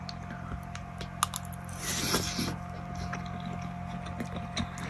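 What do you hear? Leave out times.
Someone eating: a metal spork clicking against a metal plate and quiet chewing.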